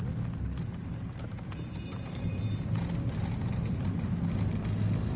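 Low, steady rumble of a motor vehicle running.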